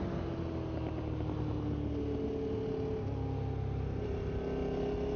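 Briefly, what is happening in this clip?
KTM RC8's V-twin sport-bike engine heard from an onboard camera at racing speed. It revs up through the gears and drops in pitch under braking and downshifts.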